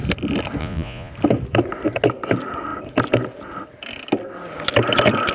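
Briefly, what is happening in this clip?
Mountain bike rolling down a rocky dirt singletrack: the tyres crunch over dirt and gravel, the rear hub ratchets as it coasts, and the bike rattles and knocks over rocks.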